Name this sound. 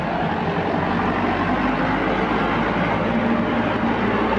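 truck engine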